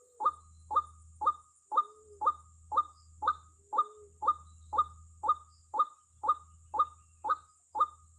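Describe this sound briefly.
White-breasted waterhen calling.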